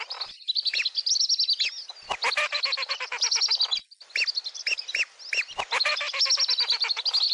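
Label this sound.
whistling duck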